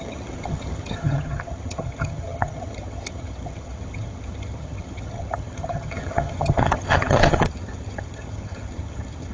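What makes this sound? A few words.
speargun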